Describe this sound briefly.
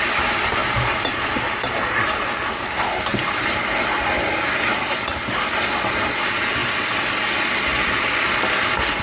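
A few light clicks.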